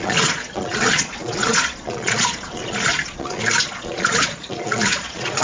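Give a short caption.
Consul CWL16AB top-load washing machine agitating its load in water, probably in the rinse just before draining.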